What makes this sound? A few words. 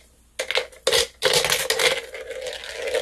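toy gumball machine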